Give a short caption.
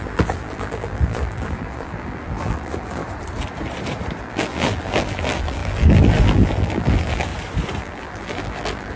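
Wind rumbling on the microphone outdoors.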